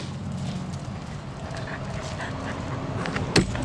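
A dog panting as it moves about on a concrete floor, with scattered light clicks over a steady low hum and one sharp knock about three and a half seconds in.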